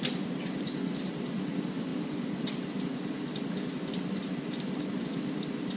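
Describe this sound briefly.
Several light, scattered metallic clicks and clinks as steel bolts are handled and knocked against each other, over a steady low hum of room noise.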